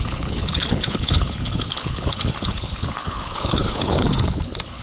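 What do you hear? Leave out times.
Mountain bike riding fast downhill on a rocky dirt trail: tyres crunching over gravel and the bike rattling and clicking over bumps, with wind buffeting the microphone.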